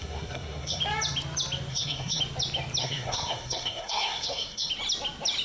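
A bird calling outdoors: a quick, regular run of short, high chirps, about three a second, starting about half a second in, over a low steady hum that dies away about three and a half seconds in.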